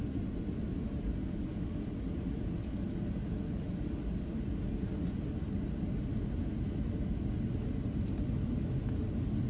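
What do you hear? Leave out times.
Cabin noise of a Boeing 737-700 with its CFM56-7B jet engines running: a steady, loud low rumble.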